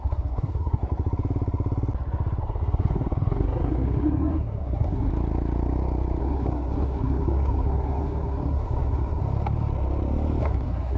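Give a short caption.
Royal Enfield Himalayan's single-cylinder engine running as the motorcycle is ridden over rough dirt, its engine note rising and falling with the throttle.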